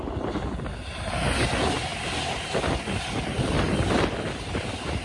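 LNER express passenger train passing close at speed: a loud steady rush of wheels on rail and air, building about one and a half seconds in. Wind buffets the microphone.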